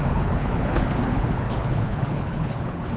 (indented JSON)
{
  "date": "2018-06-29 08:11:00",
  "description": "ekalos also has need of the notary public stamp of approval, so chinqi listens and records as we TCB. \"lets do some notarizing...\" some loud laughter and conversations from mr. vaughn's coworkers... the trip was a wild success!",
  "latitude": "35.69",
  "longitude": "-105.94",
  "altitude": "2127",
  "timezone": "America/Denver"
}